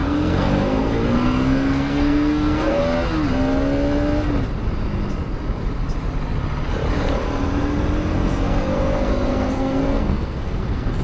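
Bajaj Pulsar RS200's single-cylinder engine accelerating hard, its note rising with a brief break of a gear change about three seconds in. It eases off near the middle, then pulls up through the revs again. Wind rumbles on the microphone.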